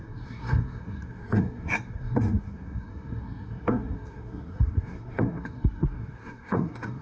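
Irregular sharp knocks and clinks of hard objects being handled in food preparation, about ten in all, over a steady low hum.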